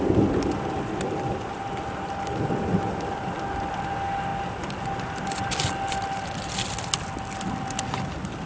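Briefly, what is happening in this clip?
Storm rain and wind rushing, with scattered sharp ticks of drops hitting.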